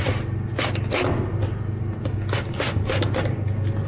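Cordless drill/driver driving a self-tapping wood screw through a cut wine cork into the ergometer's steel shaft, in several short bursts.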